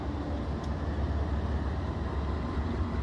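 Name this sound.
train horn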